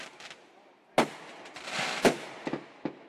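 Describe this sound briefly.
Aerial fireworks going off: a string of sharp bangs.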